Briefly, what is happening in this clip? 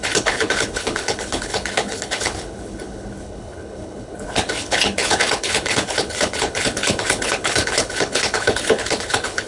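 A tarot deck shuffled by hand.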